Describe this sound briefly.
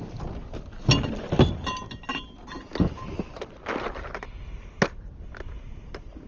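Fishing tackle being rummaged through: a clear plastic tackle box of lures opened and handled, with irregular clicks, clinks and knocks of hard plastic and metal.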